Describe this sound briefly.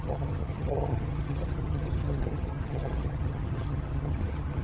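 Footsteps of several people on a stone walkway: hard-soled shoes and high heels clicking irregularly, over a steady low outdoor hum.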